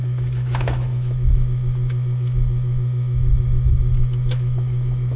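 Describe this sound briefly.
Hand work on an aluminium aircraft skin held with clecos.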